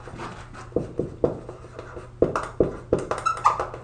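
Marker pen writing on a whiteboard: a run of short scratchy strokes, with a brief high squeak from the marker tip about three and a half seconds in.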